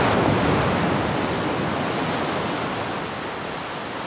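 Ocean surf breaking on a sandy beach: a wash of noise, loudest at the start and slowly fading.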